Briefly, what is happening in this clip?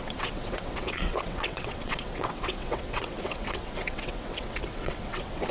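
Close-miked chewing and crunching of food chunks eaten from a fork, with wet mouth clicks.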